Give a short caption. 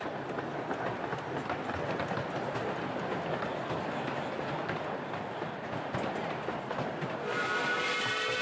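A 12¼ inch gauge miniature steam train, 2-6-2T locomotive and carriages, running past with its wheels clicking over the rail joints.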